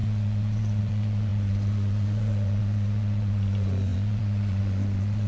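Steady electrical hum from a public-address sound system: two flat low tones, about an octave apart, with no change in pitch or level.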